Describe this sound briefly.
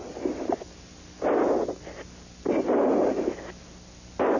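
Shuttle cockpit communications audio during ascent.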